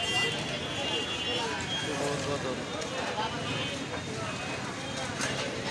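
Busy street din: many voices talking at once over traffic noise from rickshaws and motor vehicles.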